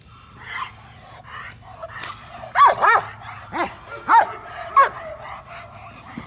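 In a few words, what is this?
dog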